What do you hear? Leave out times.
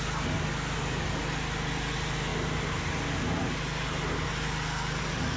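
Pressure washer running steadily: the hiss of the water jet striking a tractor's steel wheel hub and rim over the even hum of the washer's motor.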